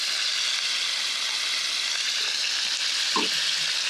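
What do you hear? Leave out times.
Chicken frying in hot oil in a pan over a raised flame, a steady sizzle.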